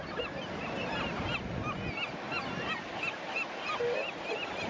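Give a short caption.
A large flock of gulls calling over one another in a constant din of short cries.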